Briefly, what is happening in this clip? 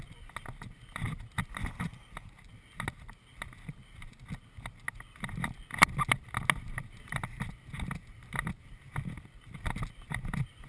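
Horse galloping cross-country on turf: a steady run of hoofbeats and tack rattle.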